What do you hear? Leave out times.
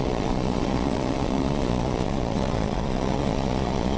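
Steady low drone of an MV-22B Osprey's two turboshaft engines and proprotors, heard from inside the cockpit in flight, with several steady hums running through it.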